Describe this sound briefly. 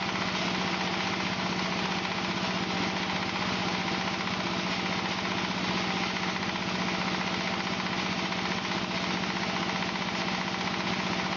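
Small single-cylinder diesel engine running a hammer mill that is grinding wood chips: a steady engine drone under the dense, even noise of the mill and its blower.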